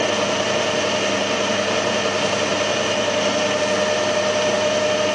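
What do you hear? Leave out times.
Metal lathe running with a steady whine while a boring bar bores out a bearing housing to 30 mm.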